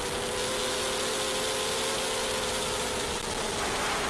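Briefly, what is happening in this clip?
Racing quadcopter's electric motors and propellers whining in flight under heavy wind noise.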